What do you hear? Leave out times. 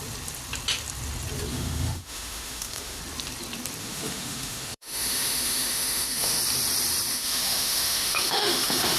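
Chopped onions and vegetables sizzling in hot oil in a pan.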